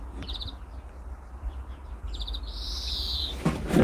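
A small bird outside calling high: a quick trill about half a second in, then another trill running into a longer high call near the end, with a bump right at the end.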